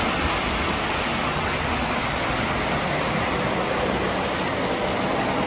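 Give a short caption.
Hornby 00 gauge model trains running round the layout: a steady whirring hiss of small electric motors and wheels on the track.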